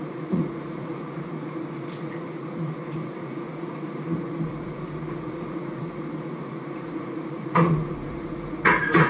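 Metal kitchenware clattering at a counter: three sharp clanks near the end, the last two close together, over a steady low hum.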